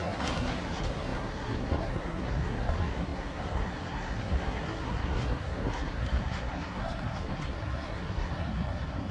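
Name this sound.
freight train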